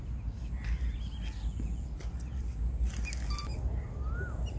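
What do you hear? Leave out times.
Outdoor rural ambience: a steady low rumble with a thin, high steady hum above it, a few short rising-and-falling bird calls, and scattered light clicks.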